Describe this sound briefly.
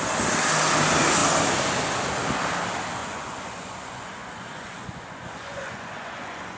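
Lorry driving past.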